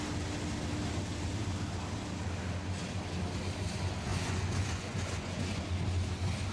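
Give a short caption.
Coal hopper cars of a freight train rolling past on the rails: a steady heavy rumble.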